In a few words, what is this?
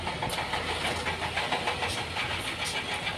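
construction machinery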